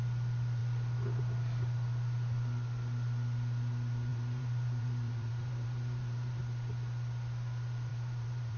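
Steady low electrical-sounding hum with a faint thin high tone above it.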